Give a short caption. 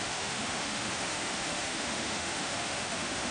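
Small waterfall rushing steadily over rocks, a loud even wash of water noise.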